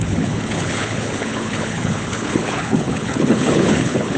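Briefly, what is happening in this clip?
Scrap-handling machinery working at a quay, heard with wind on the microphone: a steady low engine hum with scattered knocks of scrap metal.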